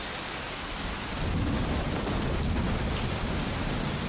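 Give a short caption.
Steady rain falling.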